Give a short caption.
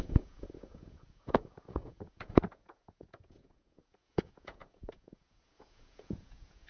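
Handling noise from a handheld camera moved about in the dark: irregular clicks, knocks and rustling.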